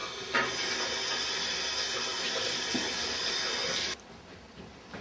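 Water from a tap running hard into a sink, a loud even rush that cuts off suddenly about three and a half seconds in, leaving quiet room sound with a few faint knocks.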